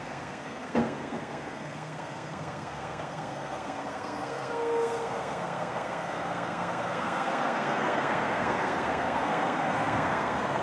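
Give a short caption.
Fire truck's diesel engine running as the ladder truck pulls out.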